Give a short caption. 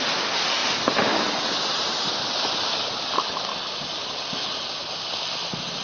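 A row of Funke gold fountains (ground fountain fireworks) hissing steadily as they spray sparks.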